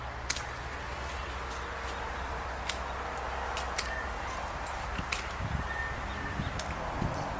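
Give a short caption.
Hand pruning shears snipping thin apricot branches.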